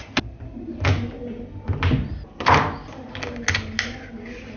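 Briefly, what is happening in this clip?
Tiny 5 mm neodymium magnetic balls clicking and clacking as they snap together and are pressed into rows by hand, in quick irregular clicks.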